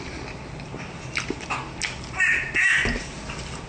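Mouth sounds while eating: a couple of faint clicks, then about halfway through two short nasal vocal sounds in quick succession from the eater.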